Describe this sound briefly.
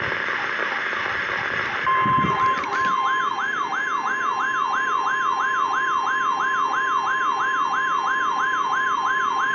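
NOAA Weather Radio alert: two short buzzy data bursts of the SAME header.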